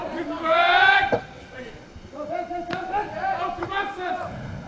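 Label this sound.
voices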